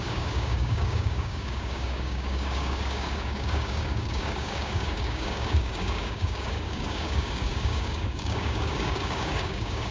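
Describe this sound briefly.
Heavy rain pelting a car's roof and windshield, heard from inside the cabin as a dense, steady hiss with a deep rumble underneath.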